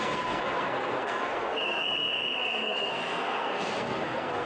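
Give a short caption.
Ice hockey play in a rink: sticks and the puck clack and thud against the boards while voices shout.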